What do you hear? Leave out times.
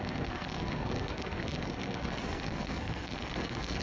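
Steady rush of wind over a bicycle-mounted camera's microphone, mixed with tyre hiss on the road surface, riding at about 20 mph.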